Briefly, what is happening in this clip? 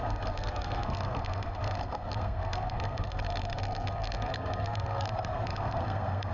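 Steady wind and road noise on a bike-mounted camera's microphone while riding a road bike at speed, crossed by many small clicks and knocks from the mount over the road surface.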